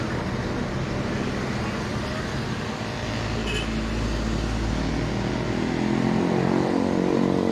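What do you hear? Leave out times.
Heavy trucks, a container truck and a tanker among them, passing close one after another: diesel engines running with tyre noise.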